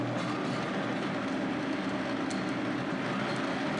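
Vitamix blender motor running steadily at speed, churning watermelon chunks and juice into a liquid purée.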